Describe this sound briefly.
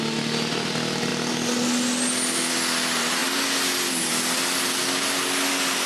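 Light pro stock pulling tractor's turbocharged diesel engine under full load on a pull, getting steadily louder as the revs climb.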